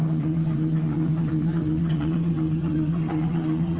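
Live blues band playing loudly in an instrumental stretch, a low note held steadily throughout as a drone under the electric guitar and drums.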